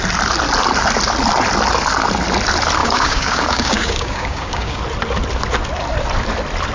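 Pool water splashing and trickling, a steady hiss of moving water that thins out about halfway through. A low bump of the camera being handled comes at the very end.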